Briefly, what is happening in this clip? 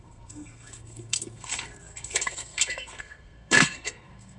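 Metal charcoal extinguisher pot being handled: its perforated inner basket and wire bail handle clink and scrape against the rim in a series of short metallic clanks.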